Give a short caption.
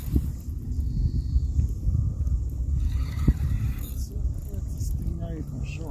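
Wind buffeting the microphone in a steady low rumble.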